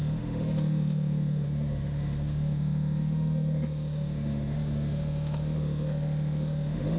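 Side-by-side UTV engine heard from inside the cab, holding steady low revs, then revving up and down from about six and a half seconds in.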